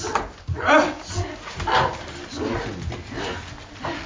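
A woman's voice in short, strained cries and gasps, coming in bursts, with no words.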